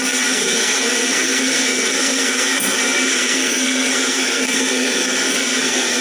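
Two fidget spinners spinning on a hard tabletop, their ball bearings giving a steady whirring hum, with a light tap about two and a half seconds in.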